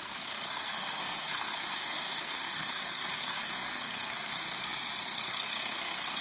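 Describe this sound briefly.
Rotary surface cleaner on a hot-water pressure washer working over wet pavers: a steady hiss of high-pressure spray from under its hood, over the pressure washer's running engine, with a thin steady high whine. It grows gradually louder.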